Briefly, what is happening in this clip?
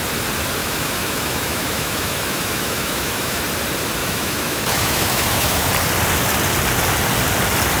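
River water rushing across the slatted bamboo platform of a yana fish weir: a loud, steady hiss of flowing and splashing water.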